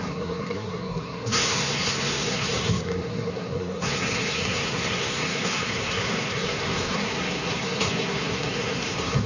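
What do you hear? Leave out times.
Touchscreen Coca-Cola Freestyle fountain machine humming steadily.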